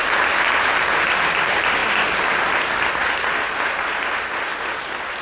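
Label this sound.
audience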